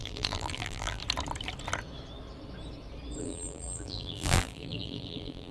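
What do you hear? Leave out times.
Small metal trowel scraping and tapping wet cement mortar into a crack in a concrete surface, in repeated bursts of short scrapes and clicks. Birds chirp now and then in the background.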